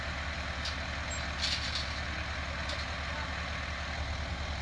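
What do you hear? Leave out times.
Heavy diesel truck engine idling steadily.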